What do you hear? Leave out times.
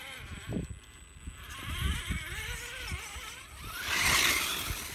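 Axial Wraith radio-controlled rock racer driving over a dirt trail, its electric motor and geartrain whining as it accelerates and slows.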